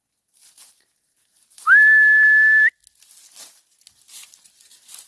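A person whistles one loud, clear note to call the flock about two seconds in. The note rises quickly, holds steady for about a second and flicks upward as it ends. Faint crackles of dry leaves and twigs come before and after it.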